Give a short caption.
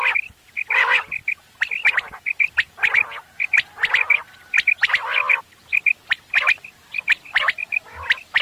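Common quail calling.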